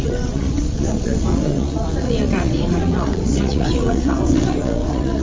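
Indistinct voices talking over a steady low hum of room noise, typical of a busy restaurant dining room.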